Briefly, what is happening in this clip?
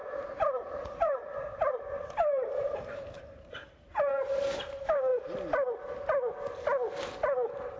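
Bluetick coonhound barking treed at a raccoon in the tree.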